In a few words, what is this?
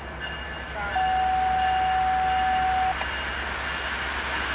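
train horn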